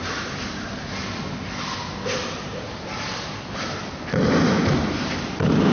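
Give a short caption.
Aikido breakfalls on foam puzzle mats: several heavy thuds of bodies and slapping hands landing.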